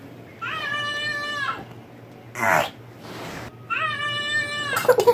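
Two high meow-like calls about three seconds apart, each held for about a second with a quick rise at the start. A toddler's rapid giggling follows near the end.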